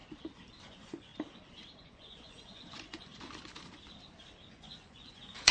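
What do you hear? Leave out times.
Thin plastic drink bottles being handled and pierced with a metal rod: scattered sharp crackles, clicks and taps of the plastic against the rod and the board.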